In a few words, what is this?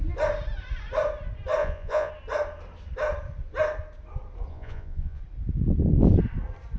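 dog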